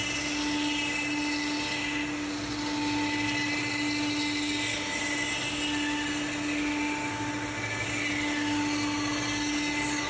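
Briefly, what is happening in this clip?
CNC router running a cut in wood.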